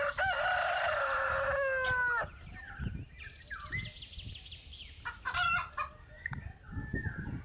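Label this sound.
rooster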